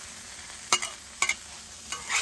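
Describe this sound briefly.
Curly dock stalks sizzling in butter on a hot flat-top griddle.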